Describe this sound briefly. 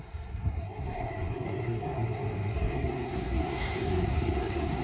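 A train approaching, growing steadily louder as it nears, with a low rumble and a steady humming tone running through it.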